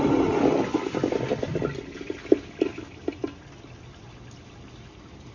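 A 2013 American Standard Glenwall toilet flushing: a sudden loud rush of water that fades over about two seconds, a few gurgles near the middle, then a low, quiet trickle. The flush fails to clear a washcloth wrapped in a grocery bag.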